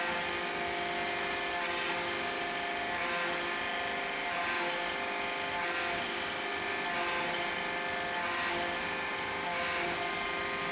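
Open die forging hammer running with a steady machine hum made of several held tones, with a hissing swell rising and falling about every second and a half as the hammer cycles.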